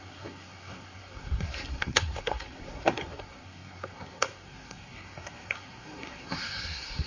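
Plastic blister packaging and cardboard box of a toy truck being handled: scattered crackles and clicks, a sharp click about four and a half seconds in, and a brief crinkling rustle near the end.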